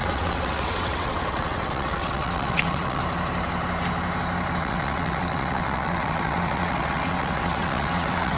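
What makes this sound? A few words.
dump truck engine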